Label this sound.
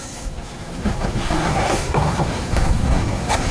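clothing rustle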